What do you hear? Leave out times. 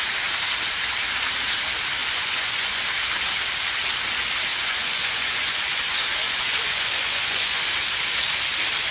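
Waterfall pouring down an artificial rock face into a pool.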